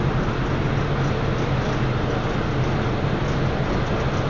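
Steady low hum of a car ferry's engines running while it waits at the pier, with a constant rush of wind on the microphone.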